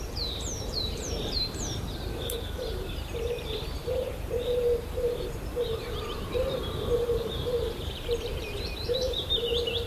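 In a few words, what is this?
birds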